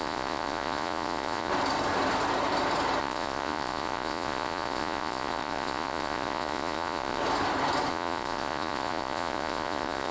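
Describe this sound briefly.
Leyland 270 tractor's four-cylinder diesel engine running steadily at idle, freshly back together after an engine repair.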